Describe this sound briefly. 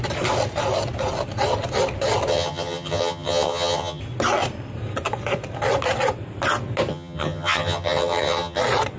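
Metal spoon stirring and scraping a loose coconut, milk and sugar mixture around a metal kadhai, in repeated irregular scraping strokes, over a steady low hum.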